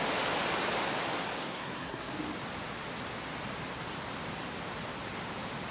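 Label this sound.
stream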